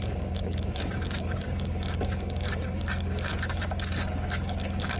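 Off-road vehicle engine running at a steady low speed, with rattling and clattering as it rolls over the rocky dirt trail.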